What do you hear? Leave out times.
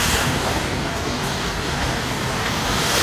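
City street traffic: a steady low rumble of passing vehicles.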